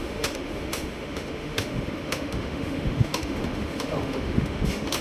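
Plastic front bezel of a Dell Latitude E6440 display being pressed onto the lid by hand, its clips snapping into place in a string of short, sharp clicks at irregular intervals.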